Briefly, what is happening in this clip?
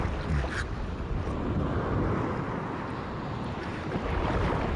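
Gulf surf washing and slapping around a wader standing in the water, with wind buffeting the microphone.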